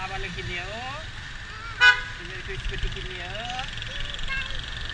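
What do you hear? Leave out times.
Riding a motorbike through town: a low steady engine hum and wind noise.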